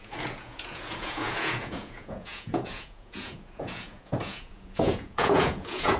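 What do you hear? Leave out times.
Aerosol spray-paint can hissing in many short bursts, with a few longer sprays, as paint is misted onto small model railway cars.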